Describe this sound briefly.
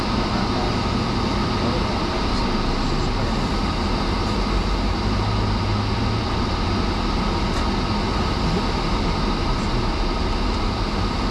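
Steady road and engine noise inside a moving car's cabin, a continuous low rumble from the tyres and engine.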